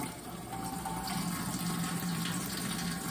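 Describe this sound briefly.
Kitchen faucet running as raw pork chops are rinsed under the stream by hand.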